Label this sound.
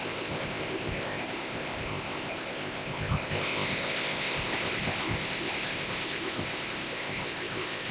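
water cascade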